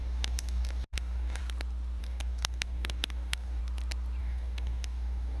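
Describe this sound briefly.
Campfire crackling.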